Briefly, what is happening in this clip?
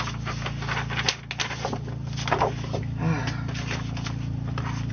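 Steady drone of a lawn mower engine running outdoors.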